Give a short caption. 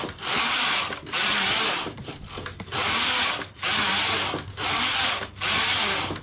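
Domestic knitting machine carriage being pushed back and forth across the metal needle bed, knitting one row with each pass.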